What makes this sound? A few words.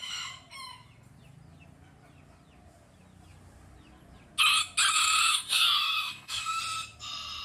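rooster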